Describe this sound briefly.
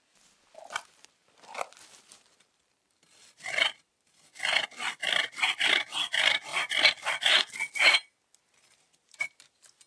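Silky Bigboy folding pruning saw cutting through a thin green branch.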